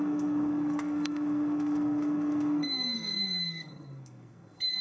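Gourmia air fryer's fan running with a steady hum, then falling in pitch as it winds down about three seconds in. Over it the appliance sounds its end-of-cycle alert: two long high-pitched beeps, the cooking finished.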